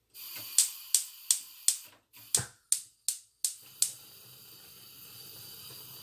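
Gas hob burner's spark igniter clicking about three times a second as the large burner is turned on full. The gas catches about four seconds in, and the clicking gives way to the steady hiss of the burning flame.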